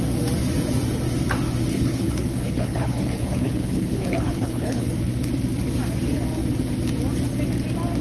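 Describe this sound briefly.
Steady low drone from the hibachi grill's ventilation, with a constant murmur of voices from the surrounding tables.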